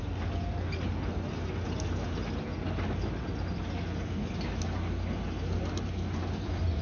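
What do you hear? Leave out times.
Diesel engines of heavy earthmoving machinery, including a tracked excavator, running steadily with a low, even hum.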